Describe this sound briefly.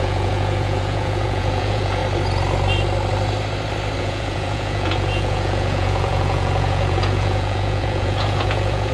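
JCB 3DX backhoe loader's diesel engine running steadily as the machine works.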